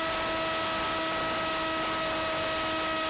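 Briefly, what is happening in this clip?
An RC flying wing's motor and propeller, heard from its onboard camera.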